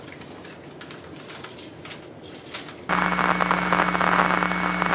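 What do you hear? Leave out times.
A sheet of paper rustling and crumpling as it is handled.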